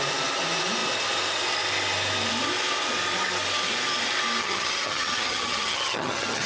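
A machine running steadily with an even rushing air noise, and one sharp knock about five and a half seconds in as a metal cover plate is set down on the gearbox housing.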